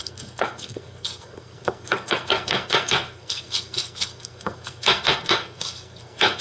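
Silicone basting brush dabbing a wet seasoning paste onto raw pork chops, in short runs of quick strokes, about four or five a second, with pauses between runs.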